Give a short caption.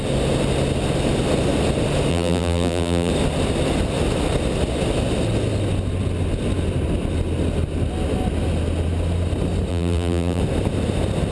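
Car being driven hard on a race circuit: a steady engine drone under heavy wind and road rush.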